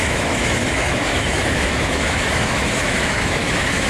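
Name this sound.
freight train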